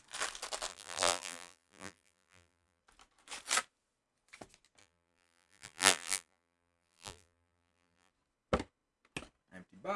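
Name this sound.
card packs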